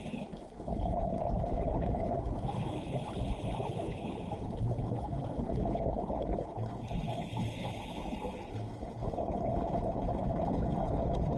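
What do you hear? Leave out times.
Scuba diver breathing through a regulator underwater.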